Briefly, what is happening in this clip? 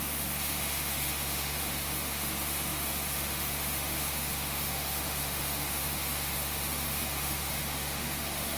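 Large band sawmill running steadily: an even machine drone with a constant low hum that does not change.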